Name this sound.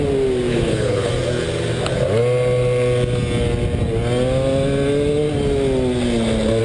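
pit bike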